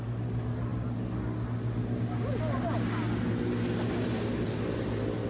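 A low, steady engine hum, with a rushing noise that swells and fades around the middle, and brief faint voices.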